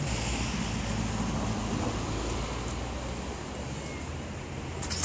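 Steady low hum of a running engine, with a few sharp clicks about four and a half seconds in.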